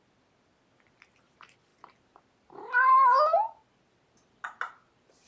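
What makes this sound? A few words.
cat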